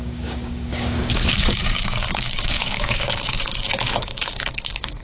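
Runny cookie batter poured from a mixing bowl, splattering and dripping onto a metal baking sheet; it starts about a second in as a wet hiss full of small crackles.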